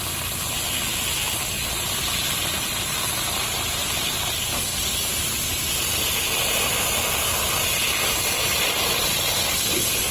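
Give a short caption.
Water from a garden hose spray nozzle hitting molten-poured aluminum that is still hot in the sand, hissing and sizzling into steam as the casting is quenched.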